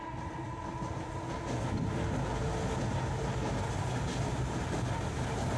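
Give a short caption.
C&O #1309, a 2-6-6-2 Mallet steam locomotive, working hard with a passenger train, its exhaust loud and steady.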